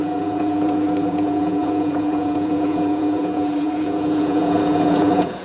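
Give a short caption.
Countertop stone wet grinder (Meenakshi and Meenakshi MM10) running, its motor-driven drum turning against the stone rollers as it grinds coconut chutney with water: a steady hum with two held tones.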